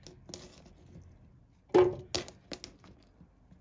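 Chopped cucumber pieces dropped into a blender jar. About two seconds in there is one sharp clunk with a short ring from the jar, then a second knock just after and a few light taps.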